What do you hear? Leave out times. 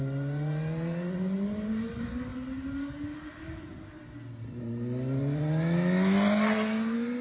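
Suzuki GSX-S1000S Katana's inline-four engine running through a Yoshimura aftermarket exhaust, revving up and down as the motorcycle is ridden. The pitch swings up and down several times.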